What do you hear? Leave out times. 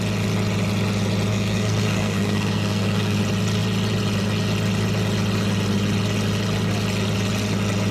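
Lamborghini Aventador's V12 idling steadily at the exhaust.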